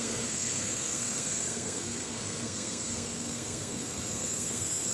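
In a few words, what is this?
train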